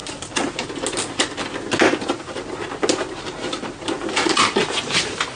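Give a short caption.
Unboxing handling noise from a yogurt maker's cardboard box and packaging: the box knocking and sliding on a table.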